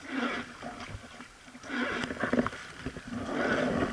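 Wooden river boat being rowed: oar strokes repeating about every one and a half seconds, each with a splash and swirl of water.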